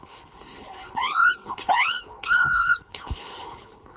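Three high-pitched squeals from a child's voice, starting about a second in: the first two rise quickly in pitch, and the third rises and then holds level for about half a second.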